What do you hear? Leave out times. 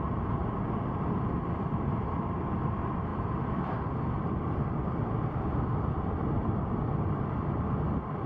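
Steady road and engine noise of a car being driven, heard from inside the cabin.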